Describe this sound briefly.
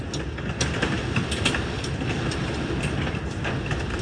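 Heavy rain with hail pelting a wooden deck and railing.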